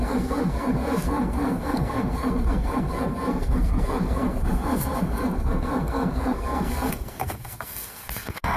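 Starter motor slowly cranking the Renault Megane's 1.9 dCi diesel engine, with about four or five compression beats a second. The engine does not catch, because cold-thickened oil at −23°C keeps it from turning fast enough. The cranking stops about six and a half seconds in, followed by a few sharp clicks.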